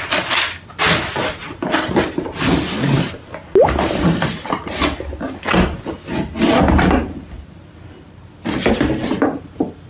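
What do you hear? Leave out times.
Cardboard shipping box handled and opened by hand: flaps pulled open, cardboard rustling and scraping, and the box knocking on the table.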